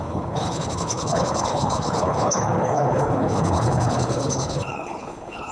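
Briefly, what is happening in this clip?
Outdoor nature ambience: small birds calling in short repeated phrases, with insects chirping.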